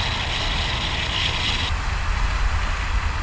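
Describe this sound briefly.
Motorboat under way: steady engine and wind rumble on the boat-mounted camera's microphone.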